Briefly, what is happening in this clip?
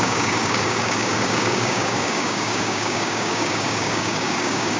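Muddy creek water rushing steadily through a breach torn in a beaver dam, a continuous splashing rush of draining water.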